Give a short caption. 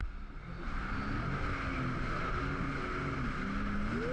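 Jet ski engine running with its revs rising and falling, over rushing water and wind on the camera's microphone.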